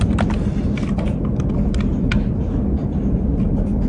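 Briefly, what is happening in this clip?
Typing on a computer keyboard.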